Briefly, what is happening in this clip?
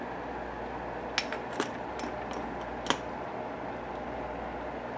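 Water bubbling steadily in a saucepan on the stove, with a few light clicks of metal tongs against the pan and the silicone egg cups as they are lifted out.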